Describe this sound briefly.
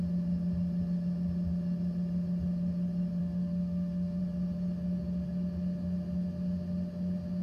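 Embraer ERJ-140's rear-mounted Rolls-Royce AE 3007 turbofans running at taxi power, heard from inside the cabin: a loud, steady hum over a low rumble.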